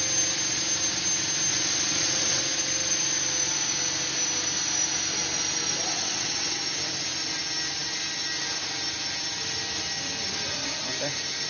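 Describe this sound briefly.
Steady whirring hiss with a thin high whine from a switched-on fiber laser cutting machine that is not cutting.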